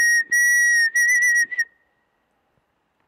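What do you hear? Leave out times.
A man whistling loudly to call a bird.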